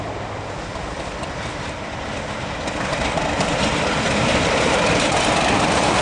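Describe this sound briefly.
Y-class diesel locomotive Y4 hauling a passenger train past at close range, its engine and wheels loud for a long stretch.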